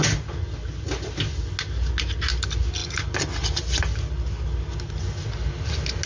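Sharp plastic clicks and taps, scattered irregularly, as a lithium battery is fitted into a mini handheld fan's handle and its snap-on battery cover is handled and pushed back into place.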